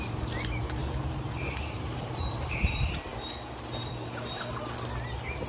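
Park ambience with short bird chirps and calls scattered throughout, over a low steady hum. A single soft knock comes a little past halfway.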